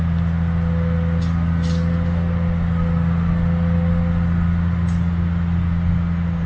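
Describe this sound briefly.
Wheeled forestry harvester running steadily, its diesel engine humming with a constant whine from the hydraulics as the crane works. A few scattered knocks of wood and machinery.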